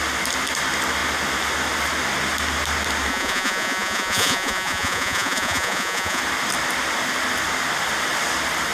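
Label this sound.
card sleeve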